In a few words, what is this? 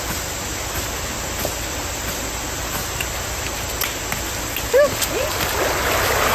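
creek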